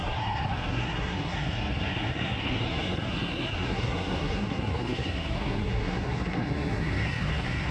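Two-stroke KA100 rental kart engine at racing speed, its pitch rising, holding, dropping through the middle, then climbing again near the end as the kart brakes and accelerates through corners. A heavy rumble and rushing noise runs underneath.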